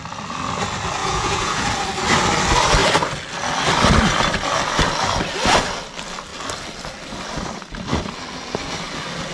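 Small electric kids' dirt bike climbing a rock slab, its faint motor whine wavering in pitch over a steady hiss, with two sharp knocks about three and a half and five and a half seconds in.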